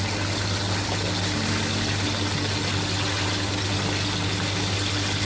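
Raw potato fries frying in hot oil in an iron wok: a steady bubbling sizzle, with a steady low hum underneath.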